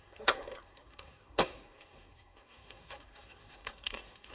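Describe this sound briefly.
Plastic wiring-harness clips and corrugated wire loom being worked loose by hand from a radiator support: scattered clicks and rattles.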